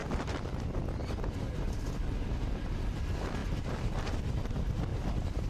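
Wind rushing over the microphone with the low, steady rumble of a bus travelling along a road bridge.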